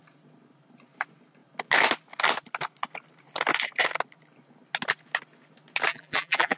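Tastykake mini donuts snack bag crinkling as it is gripped and handled, in a run of sharp crackling rustles starting about one and a half seconds in.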